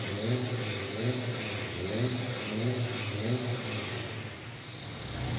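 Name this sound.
car exhaust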